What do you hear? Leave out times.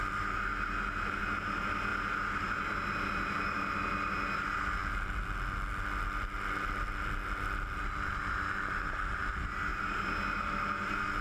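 Helicopter engine and rotor running steadily, heard from inside the cabin as a loud, even drone.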